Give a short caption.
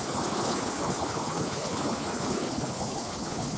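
Typhoon waves breaking against a concrete breakwater and rocks, with surf pouring back off them: a steady, unbroken rush of heavy surf with no separate crashes standing out.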